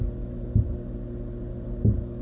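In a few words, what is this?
barn owl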